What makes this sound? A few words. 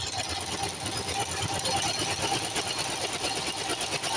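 sewing machine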